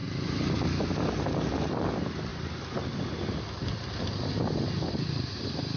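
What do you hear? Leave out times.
Motorcycle engine running while riding over a bumpy dirt track, with frequent knocks and rattles from the bumps.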